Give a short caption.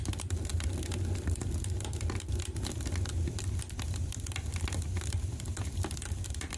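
Wood campfire crackling and popping, with many irregular sharp snaps over a steady low rumble.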